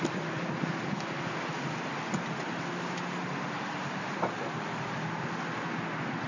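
Steady road traffic noise, with a few sharp clicks scattered through it.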